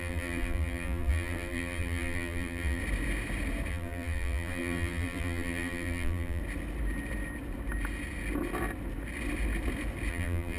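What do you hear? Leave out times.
Airflow buffeting the microphone of a camera mounted on a hang glider's wing during a towed flight.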